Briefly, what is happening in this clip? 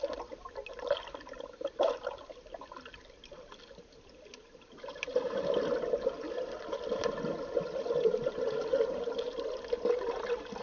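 Moving water splashing and gurgling, swelling and ebbing unevenly, with a few sharp splashes.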